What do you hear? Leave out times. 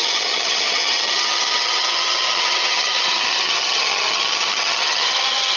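Electric motors and gearing of a 3D-printed radio-controlled tracked snow blower running its auger and blower, a steady whine whose pitch wavers up and down as it throws snow from the chute.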